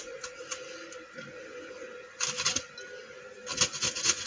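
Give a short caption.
Garlic cloves being grated on a small flat metal hand grater: quick rasping strokes in bursts.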